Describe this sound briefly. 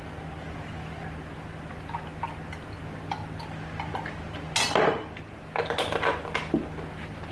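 Kitchenware handled on an espresso machine and counter: a ceramic cup and metal coffee parts set down and fitted, giving scattered knocks and clinks, the loudest late on, over a faint steady low hum.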